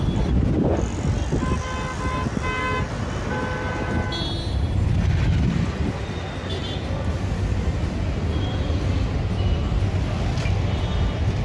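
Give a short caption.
Busy city road traffic with car horns honking.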